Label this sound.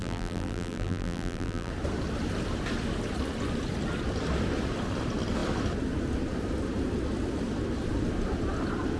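running water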